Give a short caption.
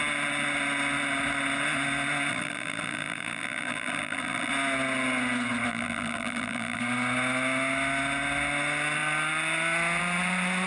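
Yamaha YZ85 two-stroke single in a Honda RS125 road racer running hard on track.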